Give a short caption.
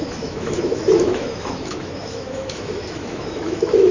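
Domestic pigeons cooing.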